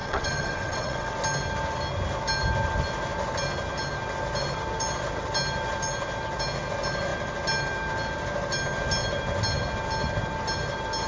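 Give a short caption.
Classic electric bell of an AŽD 71 level-crossing signal ringing continuously as a steady ringing tone while the crossing is closed.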